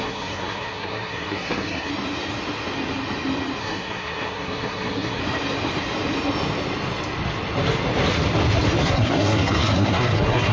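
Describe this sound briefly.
Indian Railways passenger coaches rolling past close by: a steady rumble of wheels on rail.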